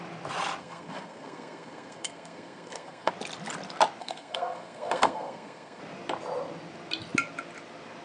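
Liquid poured from a glass bottle into a plastic tub, followed by scattered clinks, knocks and small splashes as a butterfly knife is put into the liquid to soak.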